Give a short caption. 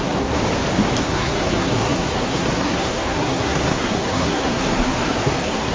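River rapids rushing steadily over a rocky drop.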